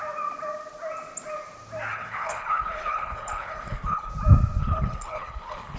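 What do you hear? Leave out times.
A pack of deer hounds bawling and baying in the woods as they run a deer.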